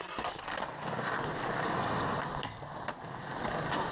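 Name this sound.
skateboard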